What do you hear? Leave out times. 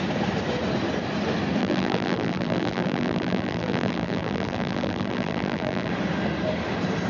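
Freight train of covered hopper cars rolling past at a steady speed: a continuous, even rumble of steel wheels on the rails.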